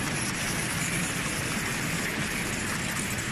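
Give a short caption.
Steady background noise of a large exhibition hall, an even low rumble with faint, indistinct voices.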